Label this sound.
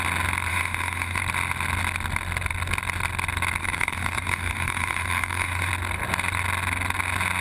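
airplane engine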